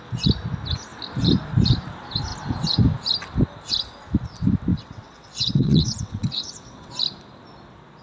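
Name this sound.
bird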